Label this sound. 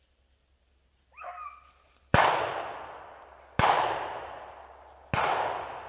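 shotgun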